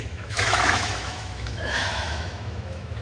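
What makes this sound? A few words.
vomiting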